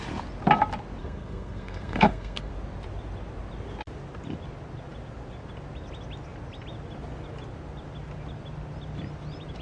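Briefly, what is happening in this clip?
Scattered sharp knocks.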